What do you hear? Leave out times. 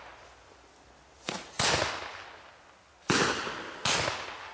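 Consumer firework battery shots bursting in the air.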